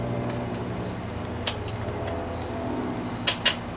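Light metallic clicks of a fine-thread bolt being handled against a metal seat-belt L-bracket: one about halfway in and two close together near the end, over a steady low hum.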